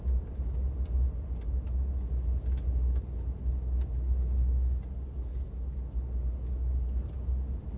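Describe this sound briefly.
Steady low rumble of a car driving on the road, engine and tyre noise heard from inside the cabin.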